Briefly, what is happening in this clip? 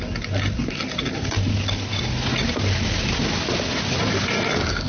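Motorcycle roller chain being handled and fitted onto the rear sprocket.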